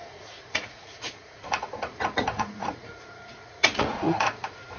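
Clicks, knocks and rattles of hands working on a Ryobi cordless circular saw while its blade screw is being loosened: plastic guard and metal parts handled, a wrench fitted at the spindle. The clicks come in a quick cluster in the middle, and the sharpest, loudest click comes near the end.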